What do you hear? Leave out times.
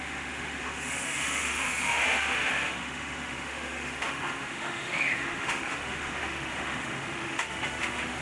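Kobelco SK50 mini excavator's diesel engine running steadily as the machine crawls on its tracks up onto a steel trailer ramp.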